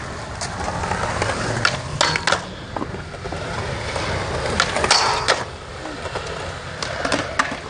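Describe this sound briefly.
Skateboard rolling on concrete, with repeated sharp clacks and knocks as the board is popped and lands.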